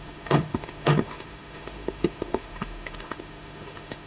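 Biting into a piece of Hershey's milk chocolate and chewing it: a few sharp snaps in the first second or so, then fainter chewing clicks.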